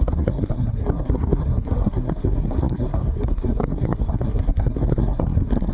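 Wind rushing over the microphone of a camera on a moving bicycle, with tyre and road noise and frequent small rattling clicks.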